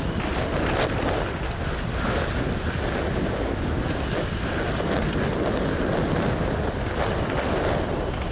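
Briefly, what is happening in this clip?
Steady, loud wind noise buffeting a GoPro Hero 8's microphone as a mountain bike rides fast down a dirt trail, mixed with tyre rumble on the dirt. A few sharp clicks and knocks cut through now and then.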